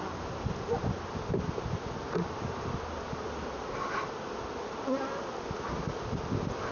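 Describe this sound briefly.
Carniolan honeybees buzzing as they fly close past the hives, short buzzes one after another at varying pitches.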